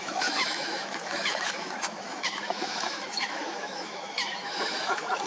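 Waterbirds calling on a lake: many short chirps and squeaks scattered irregularly over a faint steady background.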